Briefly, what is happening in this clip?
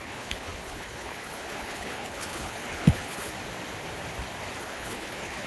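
Steady rushing of the Pigeon River flowing close by.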